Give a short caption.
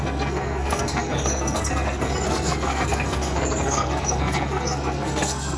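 Komatsu D31P crawler bulldozer working: its diesel engine runs steadily under load while the steel tracks clank, with a few short squeals from the tracks.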